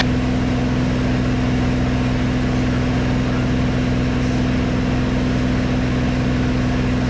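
Steady low drone of the Beechcraft A36 Bonanza's piston engine and propeller in a full-power climb. A light hiss drops away about a third of half a second in.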